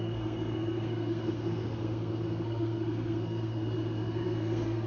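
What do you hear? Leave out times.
JCB 3DX backhoe loader's diesel engine running steadily as the backhoe arm digs and swings, with a thin steady high whine over it.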